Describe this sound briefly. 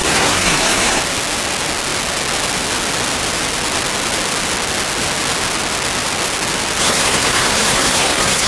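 Steady FM receiver hiss from an SDR's demodulated audio, with no station programme coming through.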